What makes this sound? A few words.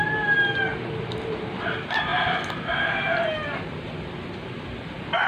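rooster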